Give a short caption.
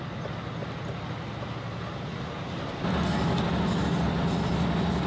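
Semi-truck's diesel engine and road noise heard from inside the cab while driving, a steady low drone.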